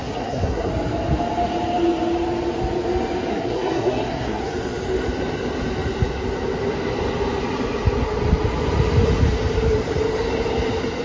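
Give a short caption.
An electric limited express train pulling out, its motor whine rising steadily in pitch as it picks up speed, with wheel and track noise.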